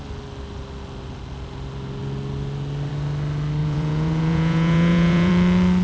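BMW M3 E36 straight-six, breathing through a Supersprint street exhaust with a decat pipe, pulling hard through a gear. Its note climbs steadily in pitch and gets louder for about six seconds, then drops away abruptly near the end as the throttle comes off. Heard from inside the car over steady road noise.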